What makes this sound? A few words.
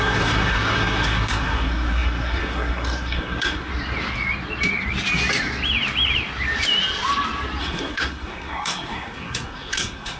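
screwdriver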